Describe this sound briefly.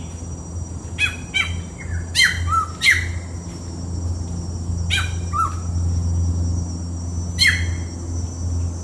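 A drongo calling over and over: a varied string of short notes and sharp clicks, many of them quick upward or downward sweeps.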